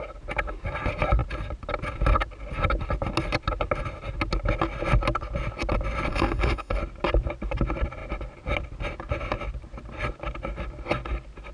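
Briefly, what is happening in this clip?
A mini bike's small engine running steadily with a rapid, uneven patter.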